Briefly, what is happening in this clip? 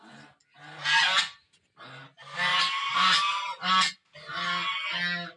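White domestic geese honking.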